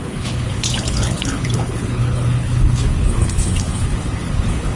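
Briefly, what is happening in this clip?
Water dripping and trickling from a wet cotton T-shirt back into a plastic tub as it is lifted out and wrung.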